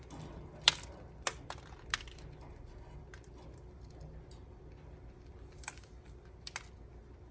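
Budgerigars pecking and cracking seeds off a seed cookie held in a hand: sharp, irregular beak clicks, four in the first couple of seconds and two more near the end, with fainter ticks between.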